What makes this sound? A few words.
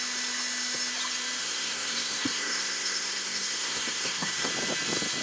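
power tools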